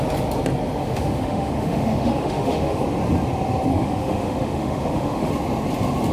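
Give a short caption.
Siemens C651 metro train running along the line, heard inside the passenger car: a steady rumble of wheels and running gear with scattered sharp clicks from the track.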